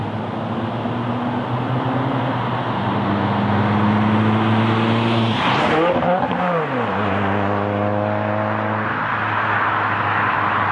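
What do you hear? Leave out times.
2018 Subaru WRX with a Nameless Performance 3-inch axleback muffler delete.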